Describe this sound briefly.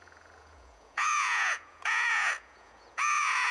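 Crow cawing.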